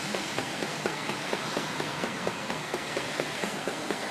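Steady rain falling during a thunderstorm: an even hiss dotted with many small drop taps, with no thunder.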